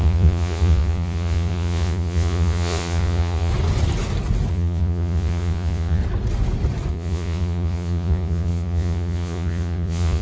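Car driving on a rain-soaked road, heard from inside the cabin: a steady low rumble of tyres on the wet road with the hiss of heavy rain on the car.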